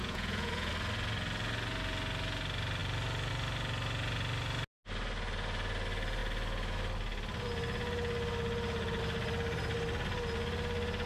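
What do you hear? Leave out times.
Single-cylinder engine of a patpat farm vehicle running steadily under way, a loud, knocking rumble whose pitch wavers a little with speed.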